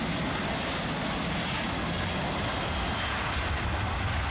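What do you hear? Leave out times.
Airbus A330-200's twin jet engines at takeoff thrust during the takeoff roll.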